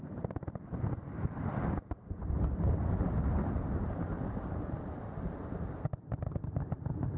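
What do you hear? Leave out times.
Aerial firework shells bursting in a rapid, continuous barrage, the bangs running together into a dense rumble.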